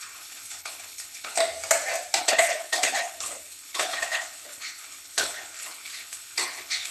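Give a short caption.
Metal spoon scraping and clinking against a steel bowl and kadhai as almond paste goes into masala frying in oil, with irregular clicks throughout over a steady sizzle.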